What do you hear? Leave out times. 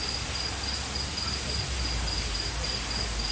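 A steady, rapidly pulsing insect trill runs throughout.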